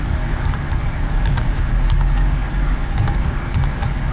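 Computer keyboard keystrokes, about half a dozen separate clicks spread out over a steady low hum: Ctrl+V pastes and Enter presses while lines of code are being pasted.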